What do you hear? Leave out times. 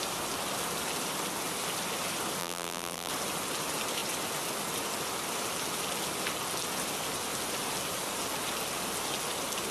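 Steady rain: an even hiss of falling drops that holds at one level throughout.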